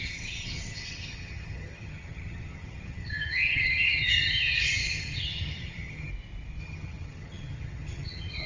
Berlin Bürknerstr., backyard window - early birds
(Sony PCM D50, Primo EM172)